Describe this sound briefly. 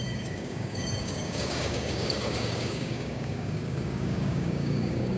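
Busy city street ambience.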